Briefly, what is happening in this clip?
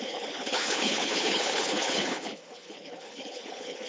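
Homemade corn sheller, a wheel spun by a reused ceiling-fan motor, stripping kernels off a cob pressed against it: a steady grinding rattle with kernels clattering off.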